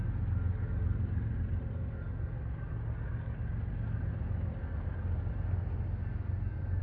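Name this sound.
locomotive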